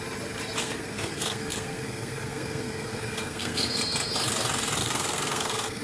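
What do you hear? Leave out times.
Workshop sounds.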